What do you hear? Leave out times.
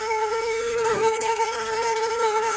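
Canister vacuum cleaner motor running steadily in blower mode, a loud whine over rushing air.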